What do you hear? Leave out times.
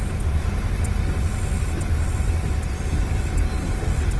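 Steady low rumble of a car moving slowly, heard from inside the car.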